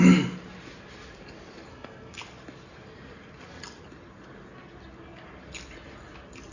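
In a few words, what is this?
chewing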